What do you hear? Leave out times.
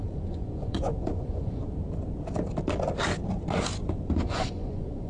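A cardboard box of glass tumblers handled and opened by hand: scattered scrapes, rustles and light taps of fingers on the cardboard.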